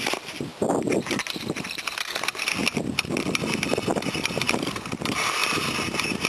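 Fishing reel being wound in, with fast, irregular ratchet-like clicking, as a hooked carp is played on the rod.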